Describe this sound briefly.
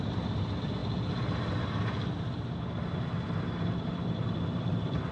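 Small sailboat's inboard engine running steadily under way, a constant low hum with a thin, steady high whine above it.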